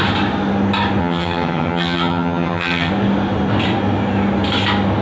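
A spoon clinking irregularly against a steel bowl while whisking eggs for an omelette, over a steady low hum.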